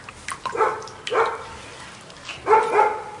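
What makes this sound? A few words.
dog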